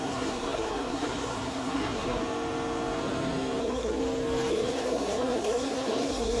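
Pressure washer running and spraying a car's paint to loosen and rinse off the bulk of the dirt: the steady hiss of the water jet over the machine's steady hum, which holds a few fixed tones.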